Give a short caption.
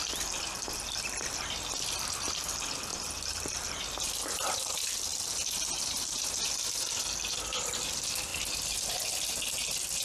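Water running and splashing at a stone roadside fountain, with scattered drips.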